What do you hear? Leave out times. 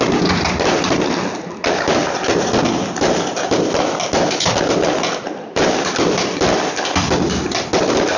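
Fireworks display at close range: a dense, near-continuous barrage of rapid bangs and bursts, loud throughout.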